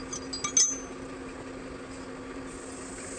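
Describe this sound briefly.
Metal clinks of tools and bolts against a truck differential's pinion bearing housing.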